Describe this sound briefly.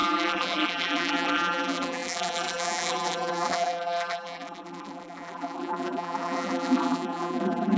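Honda Civic race car's four-cylinder engine revving hard on a hill climb.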